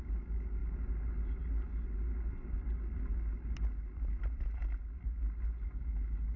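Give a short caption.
Wind buffeting the microphone in a loud, steady low rumble, over the crunch of mountain bike tyres rolling on a gravel track, with a few sharp knocks from the bike going over bumps.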